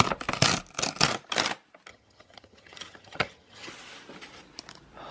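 Rustling and crinkling of a drawstring bag being opened and handled to pull out a takeaway coffee cup. A dense flurry of rustles fills the first two seconds, then quieter rustles follow, with one sharp click about three and a half seconds in.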